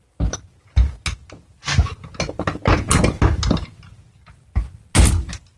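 A screwdriver working against a Mercedes GL450 seatbelt retractor, prying at its drilled-out locking gear to free it. It makes a string of short clicks and knocks, with two louder knocks about five seconds in.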